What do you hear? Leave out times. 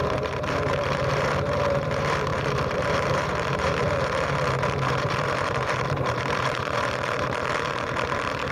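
Suzuki GS500E parallel-twin engine running through an aftermarket exhaust as the bike slows after a full-throttle run.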